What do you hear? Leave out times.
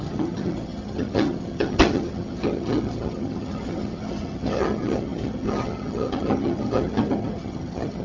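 Steel spatula scraping and scratching against a hot griddle (tawa) as it is worked under a crisp dosa to loosen it, in many short, irregular strokes with small clicks. A steady low hum runs underneath.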